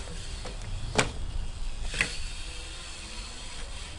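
Gusty wind rumbling on the microphone while a BMX bike rolls across a concrete bowl, with two sharp clicks about one and two seconds in.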